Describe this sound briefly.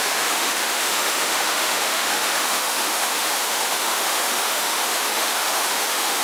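Steady rush of water from a flowing forest stream.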